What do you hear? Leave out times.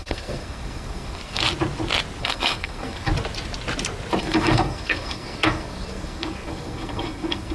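Hand ratchet clicking in runs of quick, even ticks, with a few sharper metal knocks and clinks, as the forcing screw of a screw-type ball joint splitter is wound in against an MGF/MG TF's front upper ball joint.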